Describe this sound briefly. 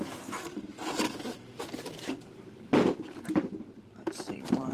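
Shrink-wrapped card boxes being slid out of a cardboard shipping box, with dense scraping and rustling.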